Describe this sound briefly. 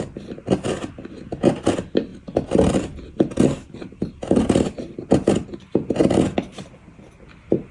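Hand carving chisel paring hard Japanese zelkova (keyaki) wood.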